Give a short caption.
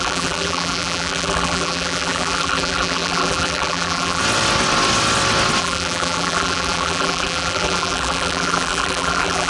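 Racing powerboat's engine running steadily under way.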